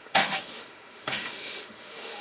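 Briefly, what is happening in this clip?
The glass door of a built-in electric oven being opened and shut: a few light clicks.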